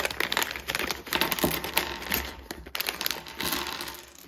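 Crinkly packaging being crumpled and rustled, a dense run of crackles that fades out near the end.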